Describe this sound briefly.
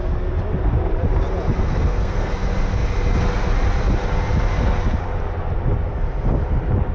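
Jeep driving along a rutted dirt trail: a steady engine drone under a heavy rumble, with frequent knocks and bumps as the tyres go over the ground, and wind on the outside-mounted microphone.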